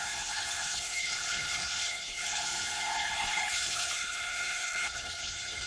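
Suction fan of a wall-climbing remote-control car whining steadily as it holds the car to the ceiling, with a second wavering whir and brighter hiss coming and going as the car drives.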